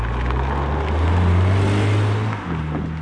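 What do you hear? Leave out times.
A high-performance car's engine accelerating hard through the gears.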